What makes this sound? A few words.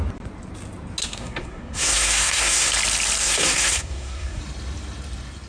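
sizzling meat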